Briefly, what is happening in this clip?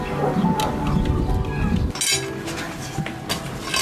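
A metal poker clinking and scraping in the firebox of a whitewashed masonry stove as glowing coals are stirred.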